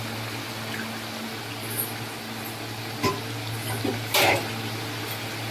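Chicken pieces simmering in their own released water in a metal kadhai, over a steady low hum. A metal spatula knocks lightly against the pan a couple of times, then clanks loudly about four seconds in.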